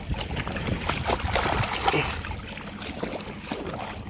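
Irregular splashing steps wading through shallow floodwater, with a low rumble of wind on the microphone.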